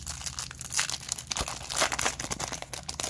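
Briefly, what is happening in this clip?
Foil wrapper of a Topps Chrome baseball card pack being torn open and crinkled by hand: a dense, continuous run of crackles.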